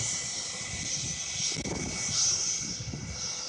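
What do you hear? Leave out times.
Jet airliner engines running nearby: a continuous rumble with a faint steady high whine. Wind buffets the microphone in uneven low gusts.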